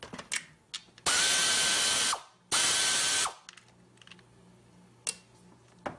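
Pneumatic air ratchet running in two bursts of about a second each, a loud hiss with a steady whine, backing out the wiring-harness bolts on the engine. Light clicks and taps of tool and bolts before and after the bursts.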